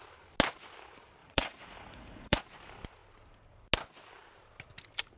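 Five gunshots fired at a steady pace, about one a second, each a sharp crack with a short echo, followed near the end by a few fainter, quicker clicks.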